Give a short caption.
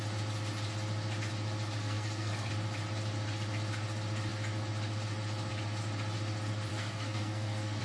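Small electric descaling pump running with a steady low hum, circulating vinegar through a tankless water heater to flush out scale.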